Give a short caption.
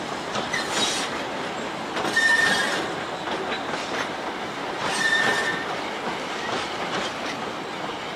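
Vintage railway passenger carriages rolling past on a curve, wheels clacking over the rail joints.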